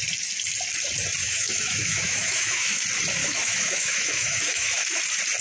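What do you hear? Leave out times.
Heavy rain pouring down in a storm: a dense, steady hiss, with short low rumbles coming and going underneath.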